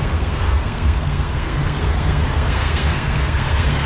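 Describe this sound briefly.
Cleaver chopping roast pork on a round wooden chopping block.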